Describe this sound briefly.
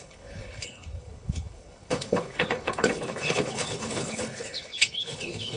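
Irregular clinks and rattles of coal lumps and steel pliers being shifted in a small coal forge fire as the railroad spike is set in to heat. Birds chirp now and then.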